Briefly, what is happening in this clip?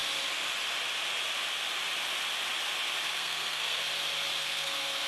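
Angle grinder with an abrasive disc grinding a forged steel nutcracker arm.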